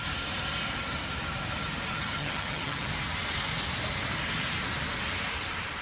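Terran 1 rocket's nine-engine first stage in powered flight: a steady low rumble and hiss of rocket exhaust, with a faint steady high tone over it.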